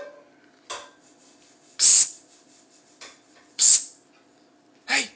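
Short, sharp puffs of breath close to the microphone, about five of them a second or so apart, the two loudest about one and a half and three and a half seconds in.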